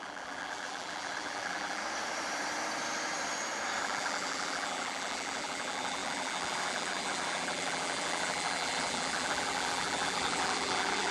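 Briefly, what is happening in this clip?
Class 150 Sprinter diesel multiple unit pulling away from a station under power.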